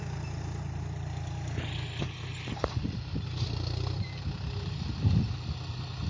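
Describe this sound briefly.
Farm tractor's diesel engine running steadily under load while pulling a disc harrow through the soil, a continuous low hum.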